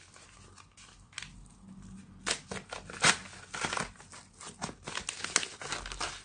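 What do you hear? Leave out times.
Paper mailing envelope being crumpled and torn open by gloved hands: irregular crinkling and ripping of paper.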